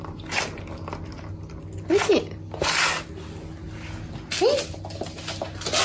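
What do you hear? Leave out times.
Scratching and rubbing on a round corrugated-cardboard cat scratcher with balls in its circular track, in a series of short scrapes.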